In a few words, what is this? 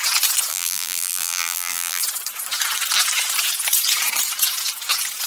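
frying food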